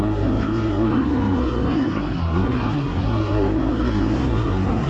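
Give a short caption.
Dirt bike engine revving hard, heard from on board, its pitch climbing and dropping again and again as the throttle is worked through the turns of a woods trail.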